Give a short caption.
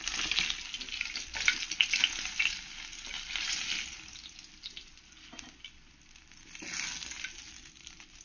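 Pieces of shol (snakehead) fish sizzling and crackling in hot frying oil as they are lifted out of the pan one by one.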